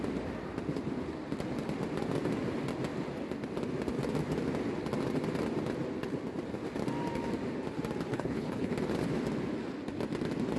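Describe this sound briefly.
Fireworks display: many aerial shells bursting at once in a dense, unbroken crackle of pops and bangs.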